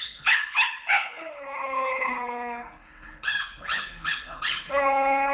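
White husky puppy howling: a few short yips, then a long drawn-out howl that sags slightly in pitch, more short yips, and a second long howl starting near the end.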